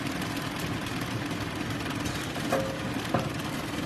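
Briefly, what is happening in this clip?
Automatic paper-straw group wrapping machine running, a steady mechanical clatter and hum.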